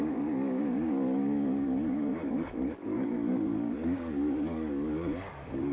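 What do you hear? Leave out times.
2022 GASGAS EC250 two-stroke dirt bike engine running under constant throttle changes on tight trail, its pitch rising and falling continuously.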